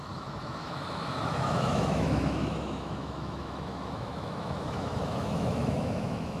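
Convoy cars driving past close by on an asphalt road, engine and tyre noise swelling and fading: a car passes about two seconds in and an SUV about six seconds in.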